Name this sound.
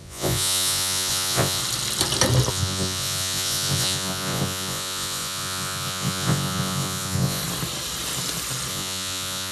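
faucet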